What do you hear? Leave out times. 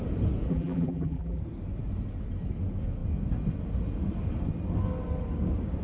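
Freight train's tank cars and covered hopper cars rolling past, steel wheels clattering over the rails in a steady rumble.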